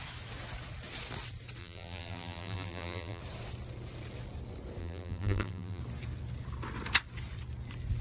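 Plastic trash bags rustling and crinkling as hands dig through them, with phone handling noise over a steady low rumble. A dull thump comes about five and a half seconds in, and a sharp knock, the loudest sound, about seven seconds in.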